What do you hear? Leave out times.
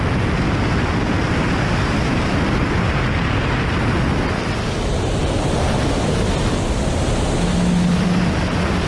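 Steady drone of a homebuilt light aircraft's engine and rushing airflow in cruise flight.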